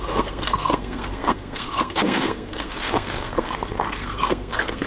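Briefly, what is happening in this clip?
Hard freezer frost being bitten off and chewed: dense, irregular crunching of icy frost, with many sharp cracks.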